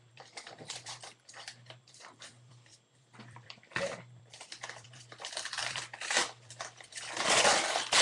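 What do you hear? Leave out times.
Plastic packaging and bubble wrap crinkling and rustling in irregular bursts as a mailed package is opened by hand and its contents pulled out.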